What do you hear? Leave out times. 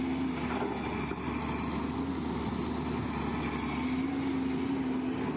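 Diesel engine of heavy earthmoving machinery running steadily.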